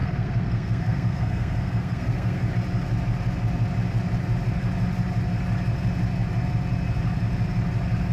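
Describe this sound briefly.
Diesel locomotive engine running steadily, heard from inside the cab as a deep pulsing drone.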